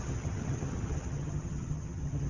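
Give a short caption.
Wind buffeting the microphone over a steady rush of breaking surf and foaming whitewater.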